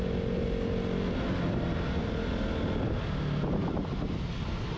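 KTM Duke 200's single-cylinder engine running steadily while the bike rides along, with a rush of wind and road noise. The engine's pitch dips lower about three seconds in, then settles back.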